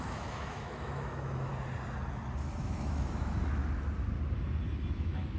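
Low, steady rumble of distant engines, growing stronger about three seconds in.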